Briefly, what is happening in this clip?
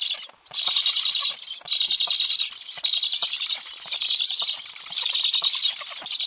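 Black stork nestlings giving repeated begging calls after a feeding.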